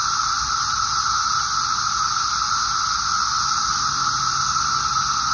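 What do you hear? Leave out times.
A dense chorus of periodical cicadas making a steady, unbroken whirring drone in two pitches: a middle hum with a higher hiss above it.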